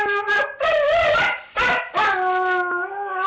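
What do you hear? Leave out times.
Small Pomeranian-type dog crying in a string of loud howls and short yips, the distress of a dog left alone by its owner.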